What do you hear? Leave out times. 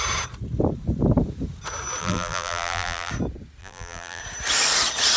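RC Bronco truck's electric motor whining at high revs in repeated bursts as its tyres spin and churn through deep wet mud.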